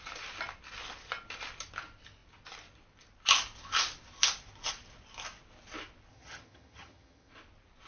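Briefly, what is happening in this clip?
Prawn crackers (kerupuk udang) being bitten and chewed close to a clip-on microphone.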